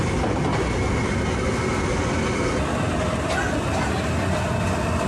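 Steady street background noise with traffic, with a few faint knocks.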